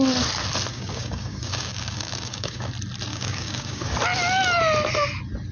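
Clear plastic bag crinkling and rustling as hands handle it, with a voice briefly at the start and a drawn-out vocal sound a little after four seconds in.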